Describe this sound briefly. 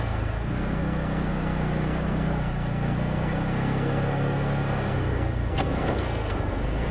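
ATV engine running under way, its pitch rising and falling again and again as the throttle and gears change.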